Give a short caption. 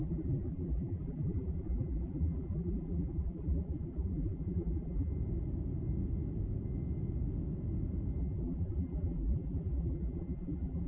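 Boeing 737-800 cabin noise from a window seat over the wing.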